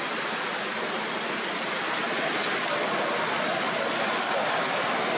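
Steady background hiss that grows slightly louder towards the end, with two faint ticks a little over one and a half seconds in.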